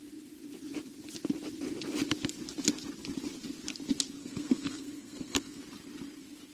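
Footsteps crunching over dry leaves and brush, with scattered irregular crackles and clicks, thickest in the middle, over a steady low hum.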